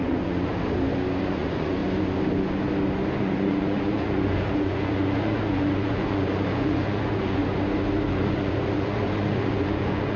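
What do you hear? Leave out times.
Side-by-side UTV engine running steadily at a slow crawl inside a rock mine tunnel.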